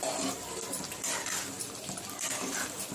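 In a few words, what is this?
spatula stirring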